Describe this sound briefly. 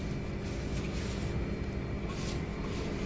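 Fingers kneading and squeezing a dry flour-and-spice coating mix on a steel plate, a soft repeated rustling and scrunching, over a steady background hum.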